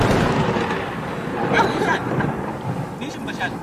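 A thunderclap comes in suddenly and loud just after the start, then dies away slowly over the following seconds.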